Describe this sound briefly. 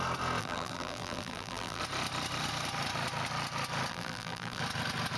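MZ ETZ 301's single-cylinder two-stroke engine idling.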